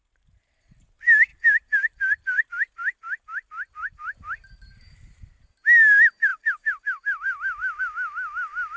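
Mobile phone ringing with a whistled-tune ringtone, an incoming call. First a run of short chirps that fall in pitch and slow down, then after a short break a fast, even warble that ends on a rising sweep.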